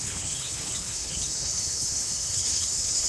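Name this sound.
insects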